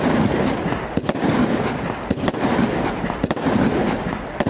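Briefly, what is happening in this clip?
Absolute Fireworks 'Noisy Neighbours' compound barrage cake firing continuously after ignition.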